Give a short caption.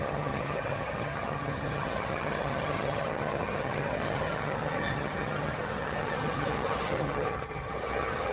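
Midland 4F 0-6-0 steam locomotive moving slowly past at close range, its rumble growing steadily louder.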